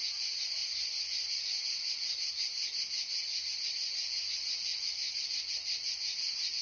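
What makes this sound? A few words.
cicada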